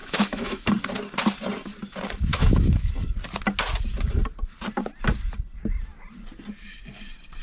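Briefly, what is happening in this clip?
Irregular knocks, clicks, scraping and rubbing of objects being handled.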